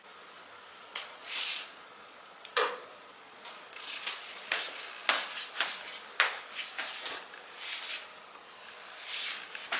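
Footsteps and scattered light knocks and clicks as a person moves about a kitchen. Near the end there is a sharper knock as a bar stool is handled.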